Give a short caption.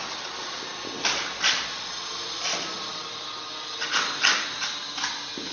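A trowel spreading and scraping cement mortar around a metal wall box: irregular scraping and tapping strokes.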